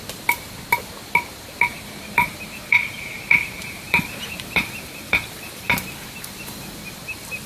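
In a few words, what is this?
knocking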